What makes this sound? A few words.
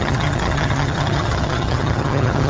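diesel engine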